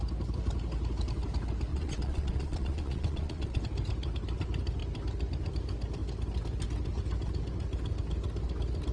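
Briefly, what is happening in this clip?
Vintage stationary engines running, each with an even, regular firing beat.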